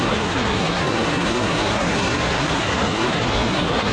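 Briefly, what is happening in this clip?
Whitewater of a river rapid rushing steadily around a kayak, heard close up from the boat.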